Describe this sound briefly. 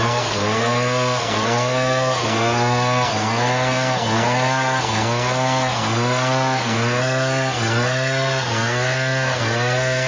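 Large Stihl two-stroke chainsaw ripping lengthwise along a wooden plank.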